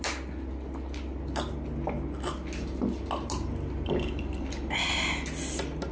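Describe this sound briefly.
Close-up eating sounds.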